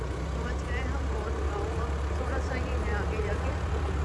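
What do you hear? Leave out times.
Wind buffeting the microphone on a moving scooter, a heavy low rumble that swells and eases in gusts, with the scooter's engine running underneath.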